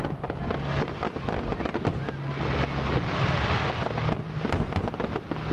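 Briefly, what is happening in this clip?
Aerial fireworks display: a dense, continuous barrage of shells bursting and crackling.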